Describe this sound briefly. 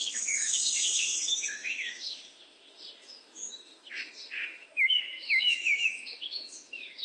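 A flock of small caged finches chirping and twittering over one another.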